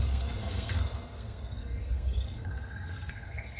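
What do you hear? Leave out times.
A film's nature soundtrack with bird chirps, played through a home theater of Bose Acoustimass 10 Series III speakers and a Klipsch SPL-150 subwoofer and heard in the room. A deep low rumble from the subwoofer runs underneath.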